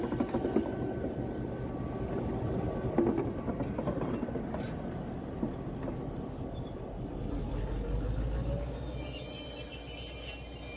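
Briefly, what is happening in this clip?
General Motors 141 Class diesel locomotive No. 146, with its two-stroke EMD engine running, passing close by hauling wagons, its wheels knocking over rail joints.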